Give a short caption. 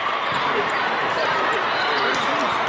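Live volleyball sound in a large, echoing hall with many courts: balls being struck and bouncing among overlapping players' calls and crowd chatter.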